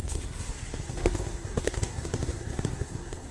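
Trials motorcycle engine running at a distance, with irregular sharp clicks and knocks.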